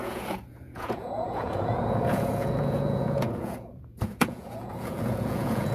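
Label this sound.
snow thrower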